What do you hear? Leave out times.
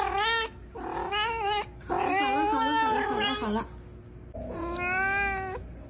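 A domestic cat meowing over and over: about six long, drawn-out meows that bend up and down in pitch.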